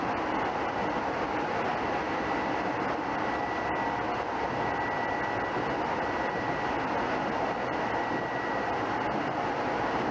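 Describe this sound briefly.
Running noise of a Keisei 3500 series electric commuter train heard from inside the passenger car: a steady rumble of wheels on rail, with a thin high whine wavering in and out.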